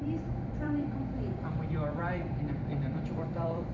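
A voice talking in short, indistinct bits over a steady low hum in the room.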